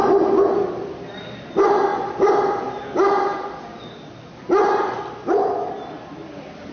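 A dog barking: six loud barks, each trailing off in the echo of a large indoor hall.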